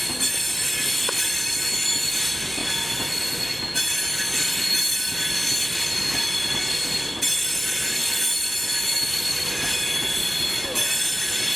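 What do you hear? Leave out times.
Class 390 Pendolino electric train moving slowly past along the platform: steady running noise with a continuous high-pitched squeal.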